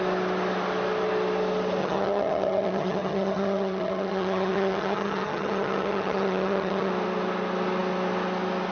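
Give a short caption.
Clausing Kondia knee mill under CNC control running its program.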